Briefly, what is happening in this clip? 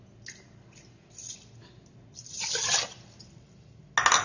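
Water poured from a bowl into an aluminium pressure cooker holding rice and milk.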